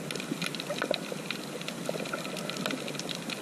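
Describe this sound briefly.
Underwater coral reef ambience picked up by a camera in its housing: a steady hiss scattered with sharp clicks and crackles.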